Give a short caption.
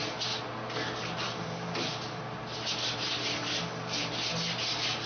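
Sandpaper rubbed back and forth by hand over the freshly painted truck bed side: colour sanding the Rust-Oleum finish to cut down orange peel. The quick strokes pause briefly a few times over a steady low hum.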